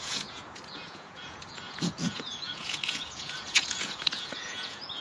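Nylon webbing compression strap being worked through a D-ring and ladder-lock buckle: faint rustling with a couple of sharp clicks about two-thirds of the way in. Birds chirp in the background.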